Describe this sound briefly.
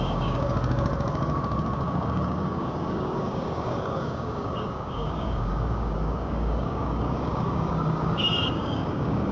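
Busy city road traffic heard from a moving vehicle: a steady rumble of engines and tyres.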